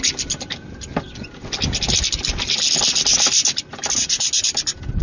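Goldfinches scrabbling and fluttering at a seed feeder: a dense run of scratching and rustling that starts abruptly, with a low rumble near the end.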